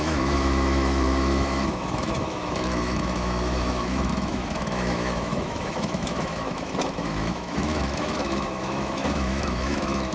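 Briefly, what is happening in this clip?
Yamaha RX-100's two-stroke single-cylinder engine running as the motorcycle is ridden, its revs rising and falling over and over with the throttle.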